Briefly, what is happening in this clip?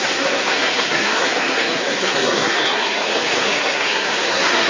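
Freight cars of a long train rolling past close by: a steady rumble and wheel clatter on the rails.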